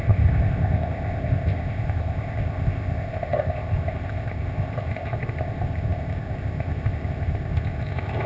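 Muffled underwater sound of a swimming pool picked up by a submerged camera: a steady low drone with no distinct events.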